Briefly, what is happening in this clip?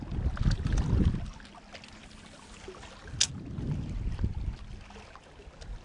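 Small waves lapping against a rocky shore, in uneven swells.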